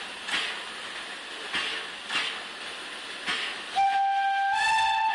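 TKt48 tank steam locomotive standing with regular puffs of steam, a little under two a second. About three and a half seconds in, its steam whistle blows loud and steady, stepping up in pitch after about a second.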